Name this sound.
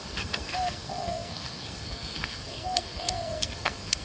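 dove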